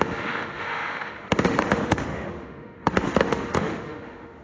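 Aerial firework shells bursting overhead, four volleys about a second and a half apart. Each begins with a quick cluster of sharp bangs and crackles and then fades away.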